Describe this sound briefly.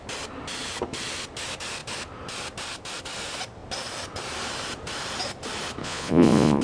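Airbrush spraying paint with a hiss, cut off and restarted many times in quick short bursts.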